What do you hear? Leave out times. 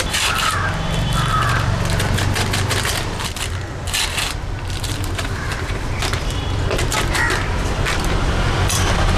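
Plastic bag and small spice packets crinkling and being shaken out as powders are emptied into a large aluminium pot, with many small crinkles and taps throughout. A low background hum runs underneath.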